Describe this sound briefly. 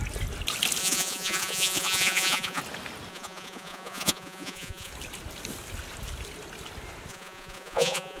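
Water poured from a steel pot and splashing over raw whole chickens as they are rinsed by hand, in several separate pours.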